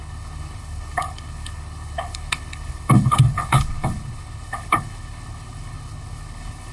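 Knocks and thumps from a helmet and gloved hands being set down and handled on a parked dragster's cockpit close to the camera, loudest in a quick cluster about three seconds in. Scattered light clicks and a steady low hum run underneath.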